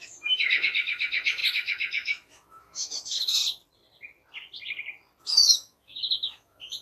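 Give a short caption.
A chorus of finches (goldfinch, greenfinch and siskin) singing, with quick chirps, twittering phrases and rapid trills.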